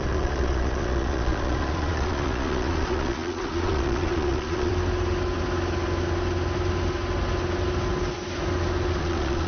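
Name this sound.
ATV engine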